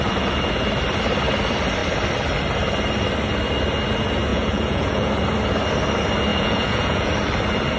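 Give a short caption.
Rescue helicopter hovering: a steady drone of rotor and engine that holds at one level throughout.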